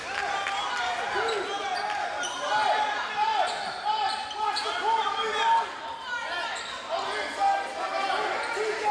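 Basketball game in a school gym: overlapping, indistinct voices of players and spectators echoing in the hall, with a basketball bouncing on the hardwood floor.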